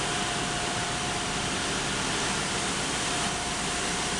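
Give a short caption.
Steady, loud machinery drone of a ship's engine room, with a steady high whine running through it. The main engine is opened up for overhaul, so the noise comes from the running auxiliary machinery such as electric pumps and motors.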